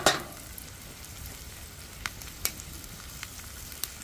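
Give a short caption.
Food sizzling.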